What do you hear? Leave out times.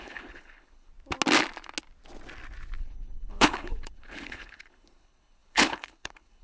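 Plastic buckets and lids knocking and clicking as they are handled, with handfuls of horse feed pellets dropped into a plastic bucket.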